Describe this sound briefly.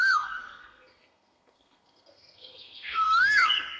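Birds chirping and singing, with whistled notes that rise and fall and quick trills.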